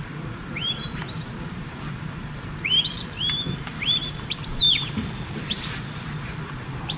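A handler's shepherd's whistle giving a working sheepdog its commands: short whistled notes that sweep up and then hold or fall, a pair about half a second in, then a quicker run of several notes, and one falling note at the end.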